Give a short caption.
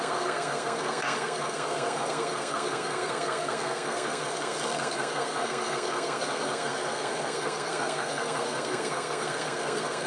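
SC2 mini lathe running steadily while turning a large aluminium workpiece.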